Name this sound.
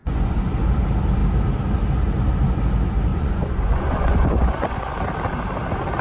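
car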